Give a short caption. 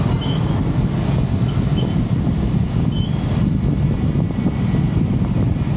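Steady low rumble of wind on the microphone and road noise from a vehicle travelling along a highway.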